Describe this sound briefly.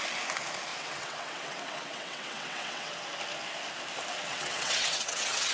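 Model trains running along the track, a steady rushing rattle of wheels on rail that swells and fades as trains pass close.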